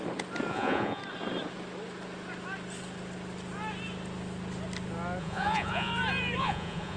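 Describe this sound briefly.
Scattered distant shouts from players and spectators on a football pitch, over a steady low mechanical drone made of a few held tones.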